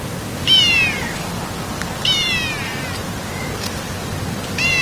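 Cat meowing three times, short high calls that each fall in pitch.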